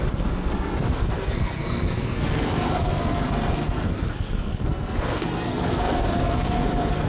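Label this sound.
go-kart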